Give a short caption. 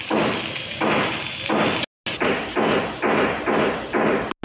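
Metal spoon scraping and scooping cooked vegetables against the pan and plate.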